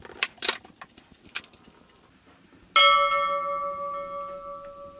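A few faint creaks and clicks as load builds on a screw in MDF, then about three seconds in a sudden metallic clang that rings on like a bell and slowly fades: the screw tearing out of the MDF face and the metal parts of the pull-out test rig ringing as the load lets go.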